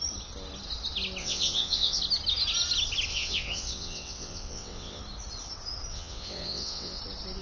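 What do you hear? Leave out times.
Many small songbirds singing, a dense chorus of rapid high chirps and twittering trills, over a faint low rumble.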